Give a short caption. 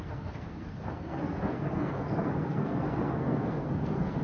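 Thunder from a nearby thunderstorm.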